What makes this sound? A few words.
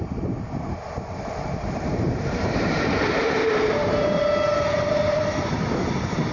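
freight train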